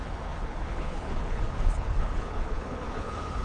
Soundscapes > Urban
20250312 JardinsMontbau Traffic Annoying
Montbau, Traffic, Annoying